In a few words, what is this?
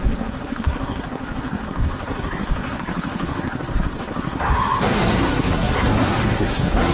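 engine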